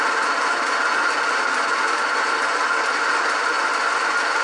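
1929 South Bend lathe running in back gear while a carbide-tipped bit takes a cut in mild steel: a steady mechanical running noise with a faint, even ticking about four or five times a second.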